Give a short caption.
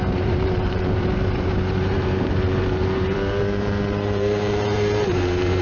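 Lightweight racing motorcycle's engine heard from on board at high revs under hard throttle, with wind rushing past the bike.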